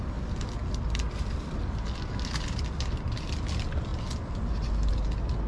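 Crinkling and rustling of a paper-and-plastic kebab wrapper as it is handled, heard as quick irregular crackles, over a steady low rumble of city traffic.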